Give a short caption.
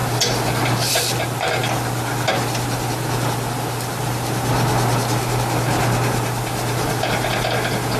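Coloured pencil and wax crayon rubbing on paper in quick back-and-forth shading strokes, with a few louder strokes along the way.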